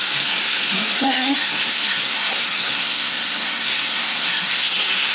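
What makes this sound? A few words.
frying steak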